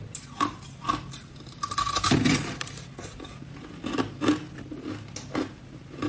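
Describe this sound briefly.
Hard ice being crunched between the teeth close to the microphone.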